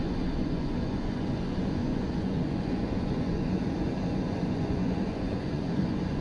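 Cessna Citation XLS in flight during climb-out, heard from inside the cockpit: the steady noise of its twin turbofan engines and the airflow, with a low hum underneath.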